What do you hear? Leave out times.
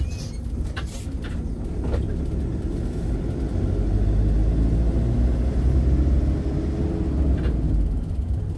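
Motorhome engine and road noise heard from inside the cab while driving, a steady low rumble.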